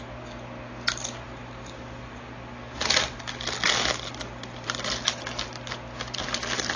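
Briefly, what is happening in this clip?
A foil bag of Doritos crinkling and rustling as hands work in it.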